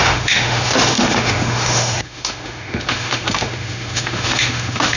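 Handling noise from a phone being moved and set in place: scattered taps and rustles close to its microphone, with a low hum that drops away about two seconds in.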